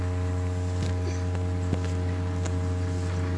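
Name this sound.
electrical hum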